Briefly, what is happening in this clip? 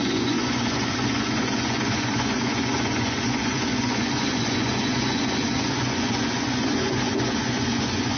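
Metal lathe running, spinning a thin metal pin in its three-jaw chuck while the cutting tool works it. A steady machine hum that swells louder in stretches.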